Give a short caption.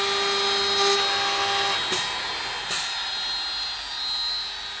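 Wooden-door lock-hole and hinge-slot drilling machine at work.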